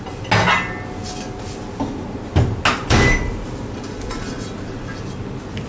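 Kitchen handling noises: a few sharp knocks and clacks of things being picked up and set down on a countertop, the loudest about three seconds in with a brief ring.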